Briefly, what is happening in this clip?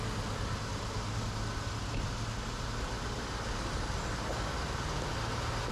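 Street traffic: cars driving past at low speed over a steady low rumble.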